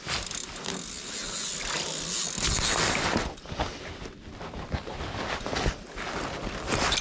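Fishing reel running as a hooked pike is played on a bent rod, with several sharp knocks from gear being handled in the boat.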